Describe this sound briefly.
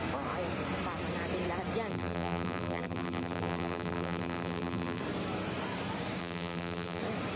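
A fire truck's engine running steadily and loudly, with a constant low drone, while people's voices come through now and then.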